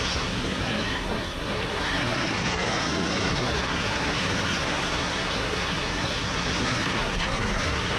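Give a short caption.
Ocean surf breaking and washing over rocks in a steady rush, swelling louder a few times as bigger waves come in, with wind buffeting the microphone.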